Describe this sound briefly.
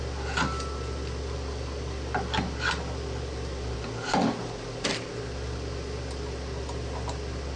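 Scattered metal clicks and clacks of a 1911 pistol being taken apart by hand on a stand.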